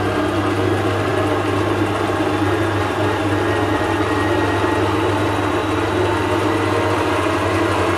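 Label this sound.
stand mixer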